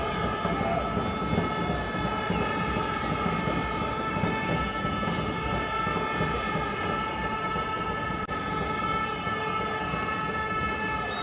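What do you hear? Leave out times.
Basketball arena ambience: a steady drone of several held tones over a low, even crowd hum, with no change or sudden sounds.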